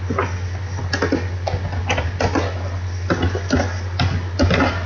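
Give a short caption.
Computer keyboard typing.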